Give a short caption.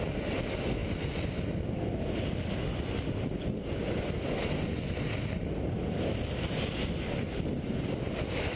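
Wind buffeting the microphone of a camera worn by a skier at speed, a loud steady low rumble, with the hiss and scrape of skis on groomed snow coming and going through the turns.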